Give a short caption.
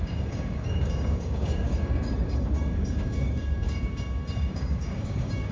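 Freight train of tank cars, a covered hopper and flatcars rolling past: a steady rumble of steel wheels on rail, with a few faint steady high tones above it.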